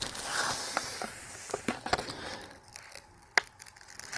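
A diamond painting canvas and its plastic cover film rustling and crinkling as hands handle and flatten it. The rustling fades after about two seconds, and a couple of sharp ticks come near the end.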